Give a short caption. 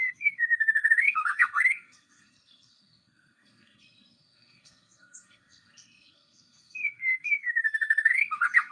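White-rumped shama (murai batu) singing.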